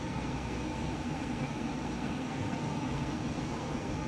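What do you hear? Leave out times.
Steady low background hum and hiss, even throughout, with no distinct footsteps or knocks standing out.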